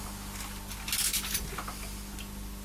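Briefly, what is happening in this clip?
Scattered metallic clicks and short ratcheting bursts from a torque wrench as the main bearing cap bolts of an Austin A-series 1098cc engine are tightened. The clicks are irregular.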